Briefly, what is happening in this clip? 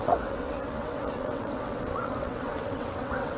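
Honey bees buzzing around the open colony, a steady hum of many bees.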